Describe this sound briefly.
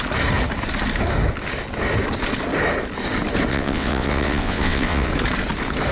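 Mountain bike ridden fast down a rough dirt trail: a constant rush of wind and tyre noise with the rattle of chain and frame, broken by sharp knocks from roots and rocks.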